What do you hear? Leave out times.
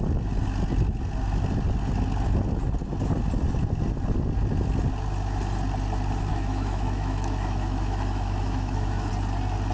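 Kubota MU4501 tractor's four-cylinder diesel engine running steadily under load, driving a rotary tiller through the soil.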